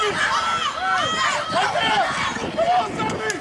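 Several voices shouting and cheering at once, sideline players and spectators yelling during a football play, with a few sharp clicks near the end.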